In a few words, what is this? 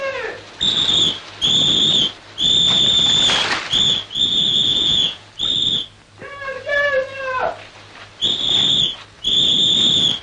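whistle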